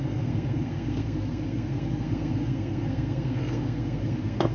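Steady low mechanical rumble with a faint steady hum above it.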